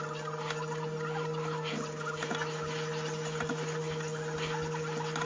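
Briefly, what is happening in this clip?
A hand driver tightening the clamp nuts on a free-float rifle handguard: scattered faint ticks.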